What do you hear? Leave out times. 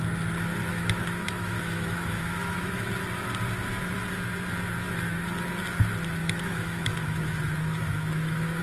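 Snowmobile engine running at a steady cruising speed while riding along the trail, a constant droning note.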